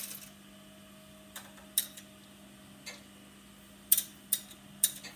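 A handful of sharp, separate clicks from the needle-disengage controls on the head of a Brother twin-needle industrial sewing machine as they are pressed and set, with the machine not stitching. A steady low hum runs underneath.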